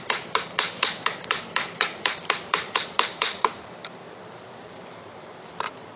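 Hammer striking metal in quick, even blows, about four a second, with a sharp ringing click on each. The blows stop about three and a half seconds in, and one faint tap follows near the end.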